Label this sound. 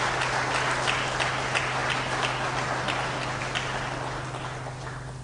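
applause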